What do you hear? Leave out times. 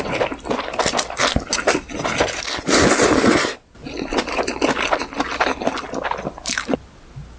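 Close-miked eating: noodles slurped from a bowl of beef pho in a few loud bursts.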